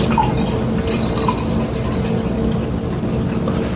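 A thin stream of liquid poured from a glass jug into a stemmed drinking glass. A few brief splashes come in the first second, then a faint, steady trickle.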